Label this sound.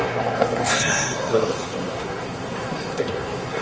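door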